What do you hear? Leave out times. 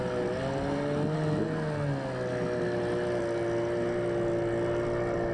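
Car engine running, its revs rising and falling again and again.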